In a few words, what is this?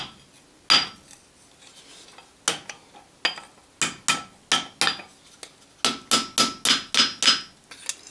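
hammer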